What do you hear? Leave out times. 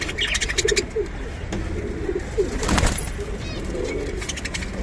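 Domestic pigeons cooing continuously, with budgerigars chirping and chattering in quick high notes over them.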